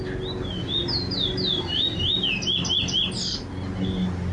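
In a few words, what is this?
bird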